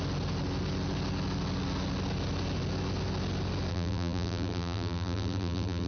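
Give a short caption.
Spartan SRT XD zero-turn mower's 33 hp Vanguard V-twin engine running steadily while mowing.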